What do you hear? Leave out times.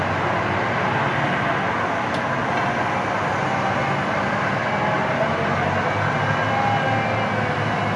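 Diesel engine of a Liebherr LTM 1100-5.2 mobile crane running steadily, with a faint whine that slides in pitch.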